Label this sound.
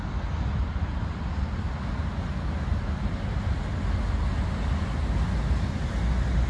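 train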